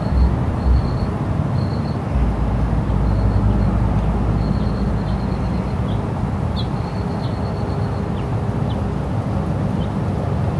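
Outdoor ambience: a low steady traffic rumble, with a high pulsed chirping in short bursts that repeat about every second and a few brief single high chirps in the second half.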